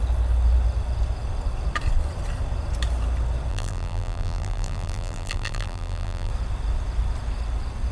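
A few short, sharp clicks of a spoon against a plate while someone eats, over a steady low rumble.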